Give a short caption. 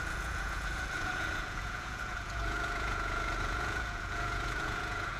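Go-kart engine heard from on board the kart through a lap, its note rising on the straights and falling back as it slows for corners.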